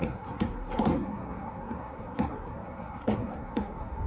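Light, irregular clicks and taps of a screwdriver working the terminal screws of electrical contactors while wires are connected, about seven in all.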